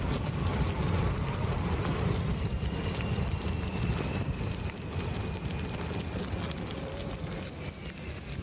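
Pneumatic tyres of an all-terrain skateboard (mountainboard) rolling over a dirt and gravel path, picked up by a microphone mounted on the board: a steady, dense low rumble with wind noise on the microphone.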